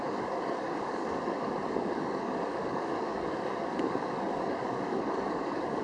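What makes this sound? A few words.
boat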